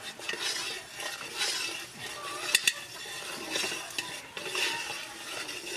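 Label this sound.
pot stirring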